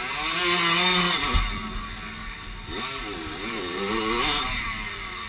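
Dirt bike engine revving up and down at low speed, its pitch rising and falling in repeated waves with the throttle.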